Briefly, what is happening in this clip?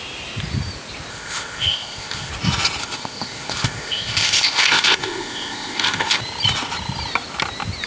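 Birds calling repeatedly with short high chirps, some sliding in pitch, over scattered clicks.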